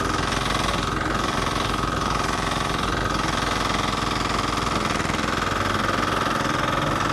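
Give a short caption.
Small engine of a walk-behind double-drum roller running steadily as the roller compacts a layer of soil.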